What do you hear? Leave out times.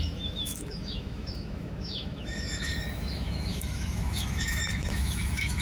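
Small songbirds chirping and singing, many short calls overlapping, with low bumps of handling noise underneath.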